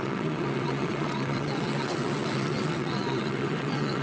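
Cotton module truck's engine running steadily as the truck moves in, a steady low hum under a continuous noisy haze.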